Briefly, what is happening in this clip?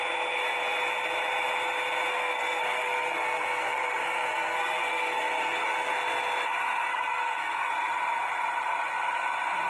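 A Revlon One-Step hot-air brush dryer runs continuously as it is drawn through the hair, making a steady whir and rush of air. Its tone shifts slightly a few times.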